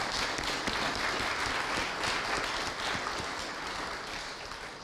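Audience applauding: many hands clapping together, strongest in the first couple of seconds and slowly fading.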